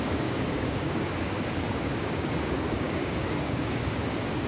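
Floodwater pouring over a reservoir spillway: a steady, unbroken rush of falling water.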